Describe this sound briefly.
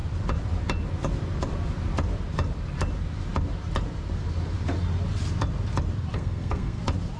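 Meat cleaver chopping roasted meat on a chopping block.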